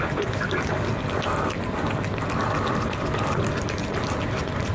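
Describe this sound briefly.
Domestic cat licking and chewing raw yellowtail fish, with many small wet clicks and smacks of its mouth.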